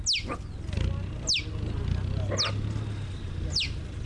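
Short, high, sharply falling whistled calls repeated about once a second, with some fainter wavering calls lower in pitch between them. A low steady engine hum runs underneath.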